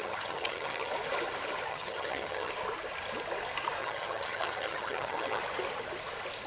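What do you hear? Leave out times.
River water flowing and rippling past rocks in a steady rush.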